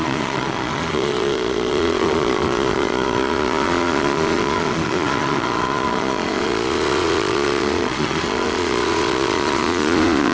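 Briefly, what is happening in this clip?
Husqvarna SMR 510 single-cylinder supermoto engine heard from on the bike, revving hard through the gears on a twisty road. The pitch climbs and falls over and over as the rider accelerates and backs off, over steady wind and road noise.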